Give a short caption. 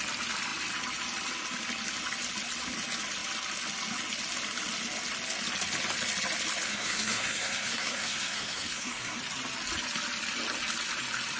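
Waste water rushing through the open channel of a drain inspection chamber while the taps run and the toilet is flushed: the wet-wipe and grease blockage has cleared and the drain is flowing.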